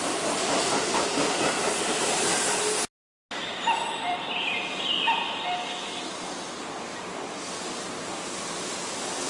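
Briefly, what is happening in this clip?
Keihan electric commuter train running along a station platform, a steady rumble of wheels on rail under a faint motor whine that slowly rises.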